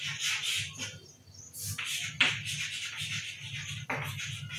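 Chalk writing on a chalkboard: faint, short scratchy strokes as the letters are formed, with a couple of sharp taps as the chalk strikes the board.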